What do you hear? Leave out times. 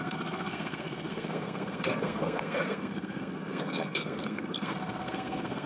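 Small outboard motor running steadily, with a few short clicks and knocks from fishing gear being handled in the boat.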